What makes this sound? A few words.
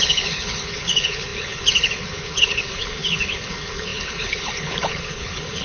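animal call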